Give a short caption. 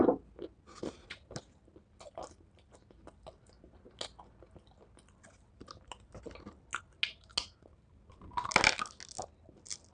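Close-up biting and chewing of dry white edible chalk (khadi): a scatter of sharp, brittle crunches and clicks.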